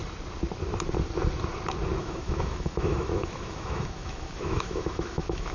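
Wind buffeting a kayak-mounted camera's microphone with a steady low rumble, while choppy waves slap and splash against the kayak hull and paddle in irregular sharp little knocks.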